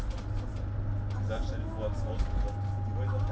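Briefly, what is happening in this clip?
Mercedes-Benz Sprinter City 45 minibus driving, heard from inside the cab: a steady engine hum and road noise, with occasional short knocks and rattles from the body.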